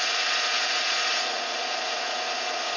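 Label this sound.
milling machine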